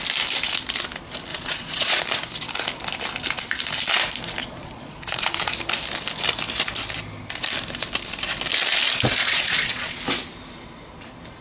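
Foil trading-card booster pack crinkling as it is handled and torn open, a dense run of irregular crackles for about eleven seconds that then dies down.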